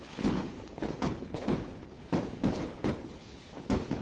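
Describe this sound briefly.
Fireworks going off in a dense, continuous barrage.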